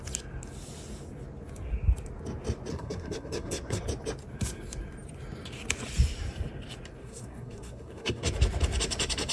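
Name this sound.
scratch-off ticket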